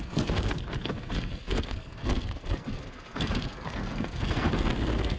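Mountain bike rolling over rough, rocky trail: a dense, irregular clatter of knocks from tyres and frame, with wind buffeting the microphone as a heavy low rumble.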